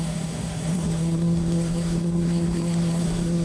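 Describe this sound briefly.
DJI Phantom FC40 quadcopter's motors and propellers humming steadily, heard from the camera on board the flying drone, over a faint hiss.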